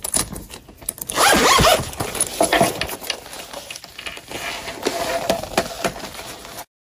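The zip-around zipper of an AVEEPA leather travel jewelry case being pulled open. There is a loud rasp about a second in, followed by quieter zipping and handling, and the sound cuts off suddenly near the end.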